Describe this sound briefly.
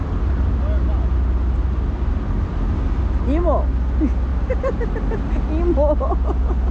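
A steady low rumble of ship engines.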